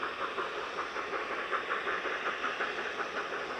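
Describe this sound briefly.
Narrow-gauge Garratt steam locomotive working hard with a freight train, its exhaust beats coming fast and even with a hiss of steam.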